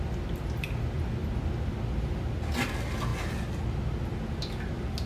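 A white plastic ladle scooping and pouring sauce from an electric skillet, with a few light clicks of the ladle against the pan, the clearest about two and a half seconds in, over a steady low hum.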